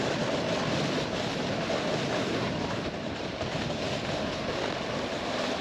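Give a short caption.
Snowboard sliding and carving over snow at speed, with wind rushing over the camera microphone: a steady loud rush that swells and eases slightly as the rider turns.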